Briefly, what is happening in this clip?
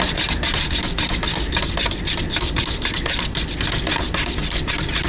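Metal spoon stirring a glue-and-water mixture hard inside a plastic cup: quick, continuous scraping and rubbing strokes against the cup's sides.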